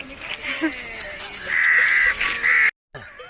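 A bird calls twice, about two seconds in: a longer call, then a shorter one. Faint voices sit underneath, and the sound cuts out briefly near the end.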